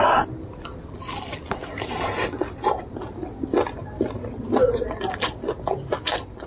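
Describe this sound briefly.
Close-miked chewing and crunching of a mouthful of food, with many sharp crunches and wet mouth clicks: blood cockles and petai beans in chilli sambal, and crispy smashed fried chicken. A few crunches stand out louder than the rest.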